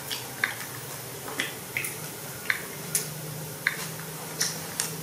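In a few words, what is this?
monkey chewing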